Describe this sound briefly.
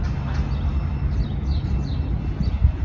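Small birds chirping in short falling notes, many times over, above a steady low rumble from a train on the line.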